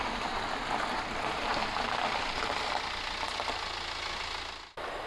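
BMW 120d's four-cylinder diesel engine running as the car rolls slowly up a gravel driveway, its tyres crunching and crackling on the loose stones. The sound stops abruptly about five seconds in.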